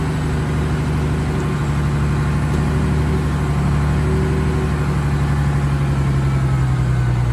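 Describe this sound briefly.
Heavy diesel engine of earthmoving machinery running steadily under varying load.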